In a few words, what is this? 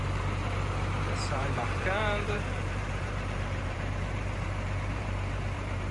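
bus engine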